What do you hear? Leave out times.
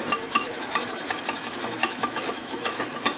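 Wire whisk beating oat pancake batter in a bowl, its wires clicking against the sides in quick, irregular taps.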